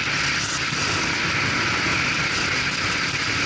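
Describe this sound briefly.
Racing kart's engine running under way, picked up by a camera mounted on the kart: a loud, steady mechanical rattle and hiss.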